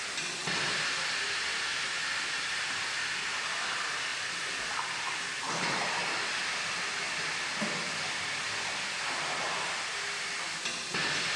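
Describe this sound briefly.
Curds and whey churning in a rectangular cheese vat as its mechanical stirrer moves through them.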